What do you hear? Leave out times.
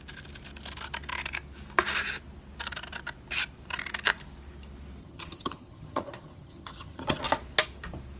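Scissors cutting along the edge of a piece of decorative cardstock: a run of short, crisp snips and paper crackles.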